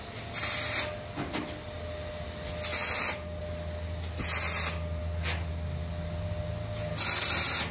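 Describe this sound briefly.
A MIG welder laying six short tack welds on sheet-steel panels.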